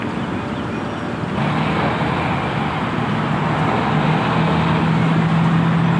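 A motor vehicle engine running with a steady low hum over road noise, growing louder from about one and a half seconds in.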